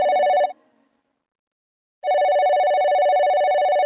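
Telephone bell ringing in repeated rings: one ring cuts off under a second in, and after a pause of about a second and a half the next ring lasts about two seconds.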